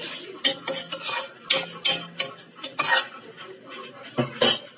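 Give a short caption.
Onion-tomato masala sizzling in an aluminium kadai while a metal spatula stirs it, knocking against the pan a few times.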